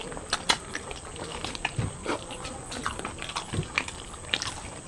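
Close-miked chewing and lip-smacking of people eating paratha and dum aloo by hand: irregular mouth clicks and smacks with a few sharper taps.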